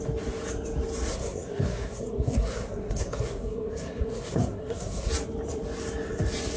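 A spoon scraping and stirring a thick yogurt-and-flour dough in a glass bowl, with a few knocks of the spoon against the bowl, the sharpest about four seconds in. A faint steady hum sits underneath.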